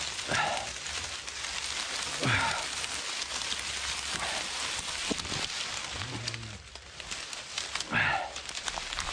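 Dry reed stalks crackling and rustling as a person pushes through a dense reed bed: a steady crackle made of many small snaps and scrapes, easing off briefly about six and a half seconds in.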